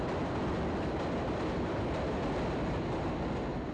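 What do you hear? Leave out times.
Elevated subway train running on the steel el structure overhead.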